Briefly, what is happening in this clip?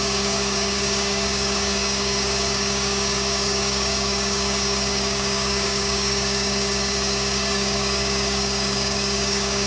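AL960B metal lathe running steadily while turning the outside of an aluminium flywheel blank.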